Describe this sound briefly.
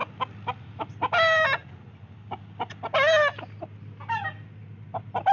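Chickens clucking.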